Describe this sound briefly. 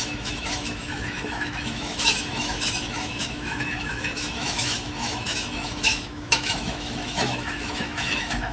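A wire whisk beats a thick egg mixture in a stainless steel pot with a continuous swishing scrape. The wires clink irregularly against the metal sides.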